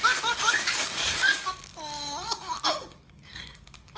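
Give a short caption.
A baby laughing in repeated bursts while a clear plastic wrapper is crinkled close to the microphone. There are two bouts of crinkling and laughter.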